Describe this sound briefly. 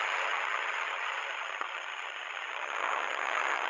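Surf breaking and washing over a dark gravel beach.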